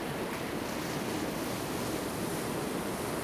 將軍岩, Lüdao Township - Rocky coast
Rocky coast, sound of the waves
Zoom H2n MS +XY